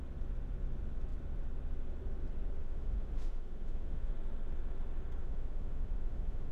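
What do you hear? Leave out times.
Camping car driving steadily along an open road: engine and tyre noise as a steady low rumble.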